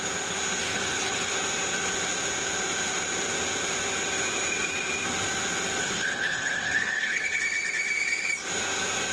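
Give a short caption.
Tormach Slant Pro CNC lathe running under flood coolant while drilling a 304 stainless steel part: a steady machine whine made of several fixed tones over a constant rush of spraying coolant.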